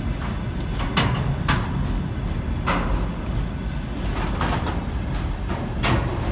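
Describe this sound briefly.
Container freight train's loaded flat wagons rolling past close by.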